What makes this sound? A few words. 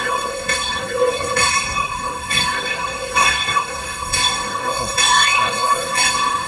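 locomotive bell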